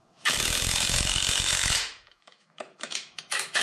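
Half-inch cordless brushless impact wrench hammering in one burst of about a second and a half, then several separate sharp clicks and knocks.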